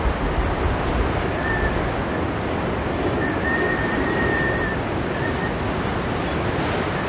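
Rough surf breaking on a rocky shore in strong wind: a steady rushing wash, with wind rumbling on the microphone. A faint thin whistle comes and goes in the middle.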